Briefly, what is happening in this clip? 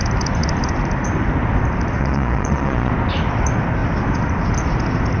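Small birds chirping with short, high chirps, scattered irregularly, over a steady low background rumble.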